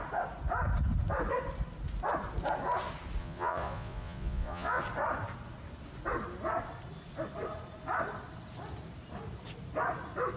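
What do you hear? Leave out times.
Pyredoodle puppies playing and giving short yips and barks at irregular intervals, over a steady high insect trill.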